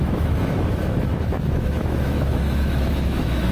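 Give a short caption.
Steady low rumble of a vehicle on the move: engine and road noise, with no pauses or changes in level.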